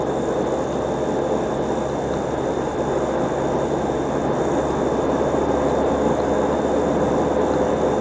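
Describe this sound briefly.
Car driving on a highway: steady road and engine noise.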